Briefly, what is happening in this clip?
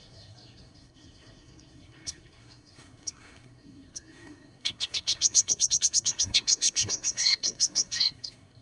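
Male brown-throated sunbird singing.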